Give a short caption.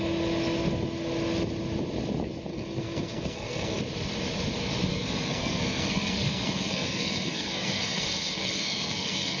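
Claas Jaguar 980 self-propelled forage harvester chopping corn and blowing it out of its spout, with a Fendt 939 Vario tractor running alongside.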